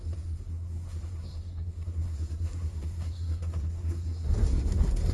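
Gondola cabin travelling on the haul rope, heard from inside the cabin as a steady low rumble. From about four seconds in it swells into a louder, rougher rumble as the cabin passes through the sheave assembly on a line tower.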